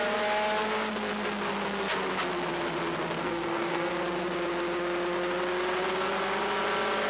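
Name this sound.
race truck engine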